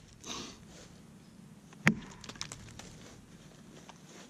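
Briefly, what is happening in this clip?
Double-bit axe chopping into a very dead, dry oak log.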